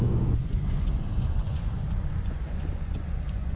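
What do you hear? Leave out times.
Turbocharged Subaru WRX flat-four with a Tomei exhaust accelerating hard through the gears.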